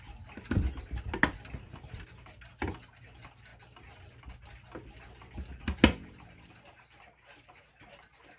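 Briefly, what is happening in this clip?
Several mechanical pendulum wall clocks ticking together, with a handful of louder clicks and knocks as the clock cases, a glass bezel and a wooden pendulum door, are handled.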